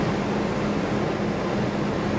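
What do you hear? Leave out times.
Fire engine pump running with a steady loud drone, mixed with the rushing of a fire hose spraying water onto a burning pickup truck.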